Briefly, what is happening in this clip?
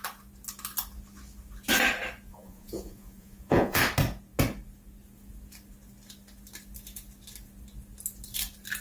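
Eggshells cracked and pulled apart by hand over a plastic measuring cup, two eggs in turn: short sharp cracks and crackles of breaking shell.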